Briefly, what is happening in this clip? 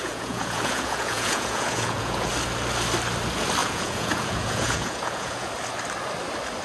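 Ocean surf washing onto a beach, with wind buffeting the microphone.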